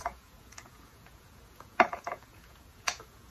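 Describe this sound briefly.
Close-up eating and handling sounds: scattered sharp mouth clicks and short wet smacks as sauce-covered lobster tails are picked up and pulled apart by hand.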